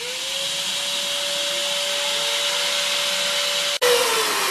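Genmitsu trim router, working as a CNC spindle, starting up: a whine rises quickly and settles at a steady high pitch over a wide hiss. About four seconds in, a sudden break, then the whine falls in pitch as the router winds down.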